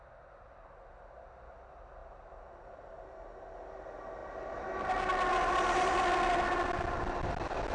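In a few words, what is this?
train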